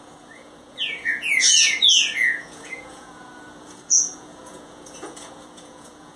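Green-winged saltator (trinca-ferro) singing a short loud phrase of whistled, gliding notes about half a second in, followed by a single short high note about three and a half seconds in.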